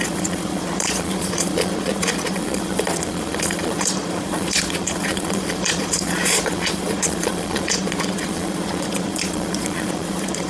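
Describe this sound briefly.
Close-up eating sounds: chewing with many short wet mouth clicks and smacks, some of them crunchy, over a faint steady low hum.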